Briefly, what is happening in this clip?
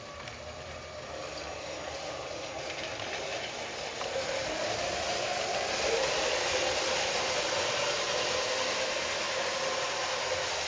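Motorized LEGO train running on plastic LEGO track: a steady motor whine that wavers in pitch, with the rolling noise of the wheels on the track.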